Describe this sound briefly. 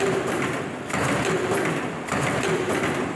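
Automatic flat face mask production machines running.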